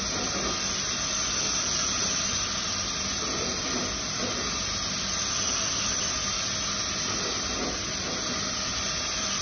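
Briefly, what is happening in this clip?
Anest Iwata spray gun with a 1.3 mm nozzle spraying car paint.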